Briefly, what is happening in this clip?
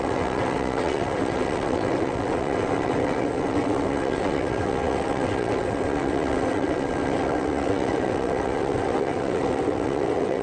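Former Eidan 3000-series electric train running along the track, heard from inside the front cab: a steady noise of wheels on the rails, with a low hum that fades in and out several times.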